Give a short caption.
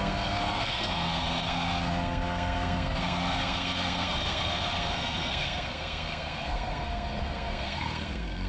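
Honda CRF250 dirt bike's single-cylinder four-stroke engine through an HGS aftermarket exhaust, revving as it is ridden, its pitch rising and falling over and over with throttle and gear changes.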